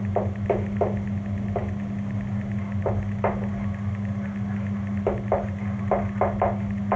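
Chalk tapping and scratching on a blackboard as words are written by hand, with irregular short clicks bunched in the first second and again in the last few seconds, over a steady low electrical hum.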